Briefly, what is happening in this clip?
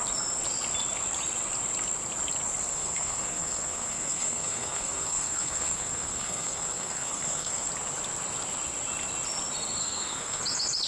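Summer garden ambience: a steady high-pitched insect chorus.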